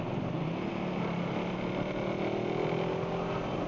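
Suzuki Satria F150 fuel-injected single-cylinder engine pulling under way, its note rising gradually as the motorcycle speeds up, with wind noise on the microphone.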